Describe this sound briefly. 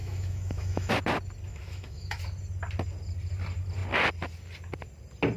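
Irregular short scraping noises, about six of them.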